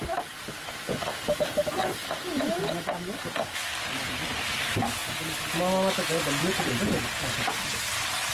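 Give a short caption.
Pork frying and sizzling in a pan while it is stirred.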